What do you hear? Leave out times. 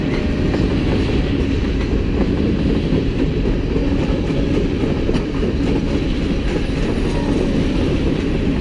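Freight train's hopper and tank cars rolling past, a steady low rumble of steel wheels on rail.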